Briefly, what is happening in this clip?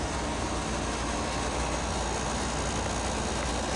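Steady low rumble with an even hiss.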